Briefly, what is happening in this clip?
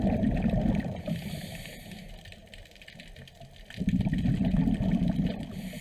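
Scuba diver breathing through a regulator, heard underwater.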